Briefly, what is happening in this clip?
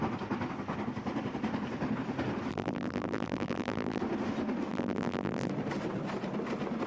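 Steam-hauled train passing: coaches rumbling and clattering over the rail joints.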